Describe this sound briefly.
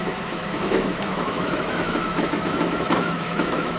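Kintetsu electric train running at speed, heard from inside the front cab.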